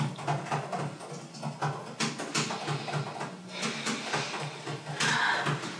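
Laptop keyboard being typed on: irregular quick key clicks with a few louder taps, in a small room.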